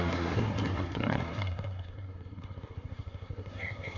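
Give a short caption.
Quad ATV engine revving as it climbs a gravel mound.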